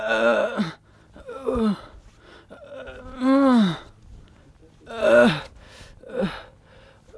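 A man moaning and crying out in pain from a bleeding leg wound as it is tended. There are about six drawn-out cries, each rising and then falling in pitch, with short pauses between.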